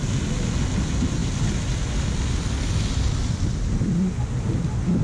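Wind buffeting the microphone: a loud, steady rumble with a hiss above it.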